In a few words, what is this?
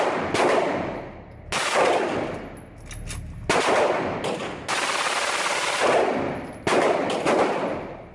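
pistol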